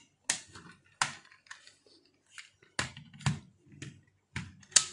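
Plastic clicks and knocks as the front panel of a JVC KD-R716 car stereo is handled and pressed onto its metal chassis: about ten sharp, uneven clicks with short pauses between them.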